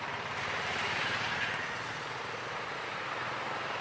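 Town street traffic, with motorcycles and auto-rickshaws passing: a steady rush of engine and road noise that swells briefly as a vehicle goes by about a second in.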